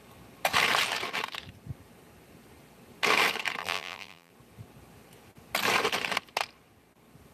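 Small metal parts clattering together in a plastic bin as gloved hands scoop and sort through them: three rushes of clatter about a second long, and a fourth starting near the end.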